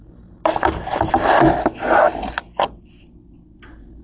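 Handling noise as the camera is picked up and moved: about two seconds of knocks, clicks and scraping rubs, ending with one sharp knock.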